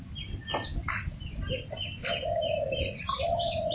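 Small birds chirping in quick, short falling calls, getting busier near the end, with a dove cooing in three brief held notes. A few sharp clicks sound in between.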